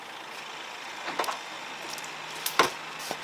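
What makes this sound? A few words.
knocking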